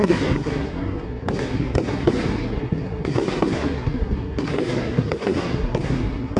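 Fireworks display going off in a dense barrage: sharp bangs from bursting shells every second or so over a continuous crackling rumble.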